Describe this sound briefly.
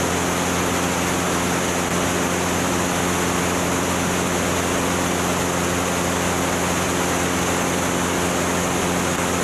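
Steady rush of wind over a camera mounted outside under the wing of a Cessna 205 in flight at about 100 mph, with the aircraft's piston engine and propeller droning as an even, unchanging hum beneath it.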